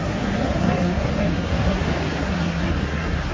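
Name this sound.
scooter engine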